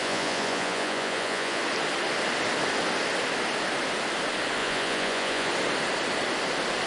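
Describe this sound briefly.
Small ocean waves washing onto a sandy beach: a steady rushing hiss of surf that swells only slightly.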